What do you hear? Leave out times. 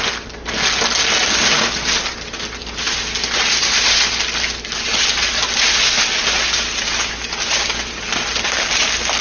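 Clear plastic packaging crinkling as an outer bag is worked open and pulled off a strip of small sealed bags.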